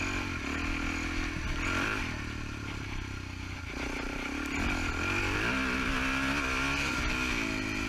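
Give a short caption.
Suzuki DR-Z400E's single-cylinder four-stroke engine revving up and easing off again and again as the dirt bike is ridden along a rough trail.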